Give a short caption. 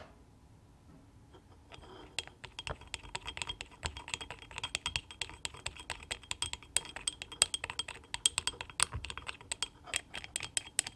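Miniature wire whisk beating cream in a tiny ceramic bowl: fast, steady clicking of the tines against the bowl.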